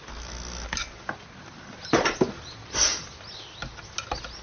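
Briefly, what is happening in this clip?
Scattered light metal clicks and taps as a replacement generator coil and its screws are handled and fitted into a motorcycle's generator cover.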